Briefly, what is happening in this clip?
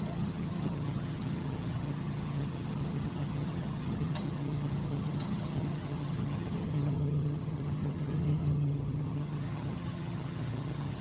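KiHa 54 diesel railcar heard from inside its passenger cabin, the diesel engine running with a steady low hum as the car slows into a station and comes to a stop, settling to an idle. A few sharp clicks sound along the way.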